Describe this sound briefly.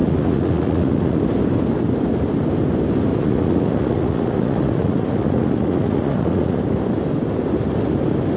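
Steady road noise of a car driving on a dirt and gravel road, heard from inside the cabin: tyre rumble and engine running as one even, low rumble.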